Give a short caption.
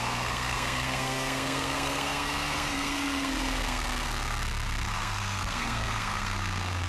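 Motorcycle engine under hard acceleration on a race track.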